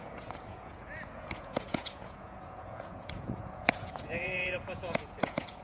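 Quick footsteps and scattered sharp taps on a hard tennis court, the loudest knock about four seconds in, with a short high-pitched sound just after it.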